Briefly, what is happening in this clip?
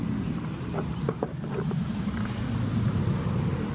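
Steady low rumble.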